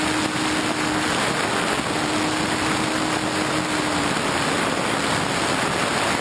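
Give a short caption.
Onboard sound of a Multiplex Dogfighter RC plane in flight: a steady hum from its electric motor and propeller that holds near one pitch with small dips, over heavy rushing wind noise on the camera's microphone.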